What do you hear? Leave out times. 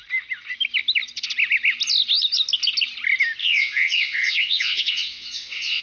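Birds singing.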